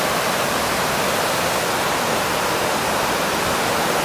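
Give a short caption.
River water rushing steadily over a low weir and through a shallow, rocky bed.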